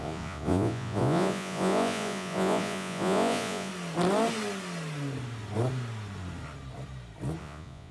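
Mitsubishi Colt Galant GTO engine free-revving in a run of quick throttle blips. Each rev rises sharply and drops back, several a second at first, then a few more spread out as the sound fades away at the end.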